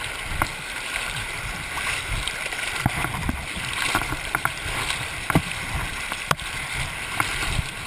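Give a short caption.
North Fork of the Virgin River rushing over its stony bed in a steady wash, with frequent irregular sharp knocks and clicks from the handheld camera being moved close to the stones and water.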